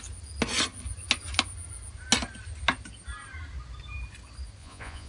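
Five or so sharp clinks and knocks in the first three seconds, a metal ladle against an aluminium steamer tray. A bird chirps faintly a few times afterwards, over a thin, steady, high insect whine.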